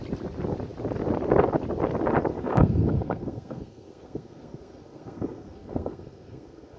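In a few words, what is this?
wind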